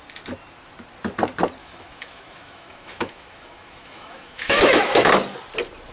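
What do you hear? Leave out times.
Intermittent clicks and knocks of hands handling parts.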